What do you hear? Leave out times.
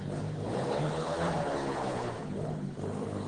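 Small dirt bike engines running and being revved inside a large hall.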